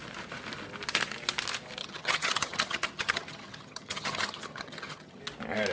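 Plastic bag of shredded mozzarella cheese crinkling irregularly as it is handled and emptied over a pot.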